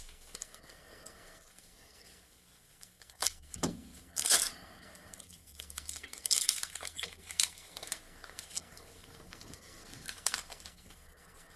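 Foil trading-card pack being torn open and its wrapper crinkled, faint, with the loudest rips about three and a half seconds in and a flurry of crinkling a few seconds later.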